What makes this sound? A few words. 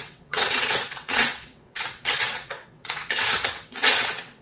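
hand tools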